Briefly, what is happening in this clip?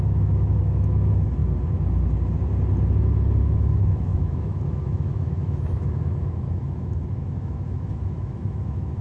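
Cummins ISL9 diesel engine of a 2011 NABI 40-foot transit bus, heard from inside the bus while it runs and rides.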